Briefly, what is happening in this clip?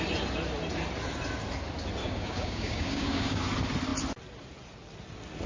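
City street traffic with the engine of a city bus passing close by, swelling as it goes past.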